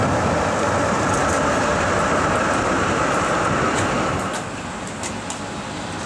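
Articulated city tram passing close on wet rails: steady rolling and motor noise with a few sharp clicks from the wheels on the track. About four seconds in it drops to a quieter, even rumble.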